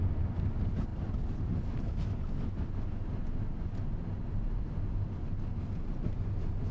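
Steady low rumble of a car's engine and tyres on the road, heard from inside the cabin as it drives.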